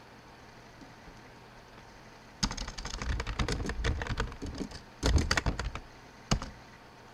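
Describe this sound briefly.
Typing on a computer keyboard: quick runs of keystroke clicks.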